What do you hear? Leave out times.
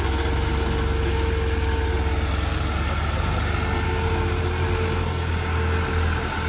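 Heavy diesel engine running steadily, with a higher tone that comes and goes over it.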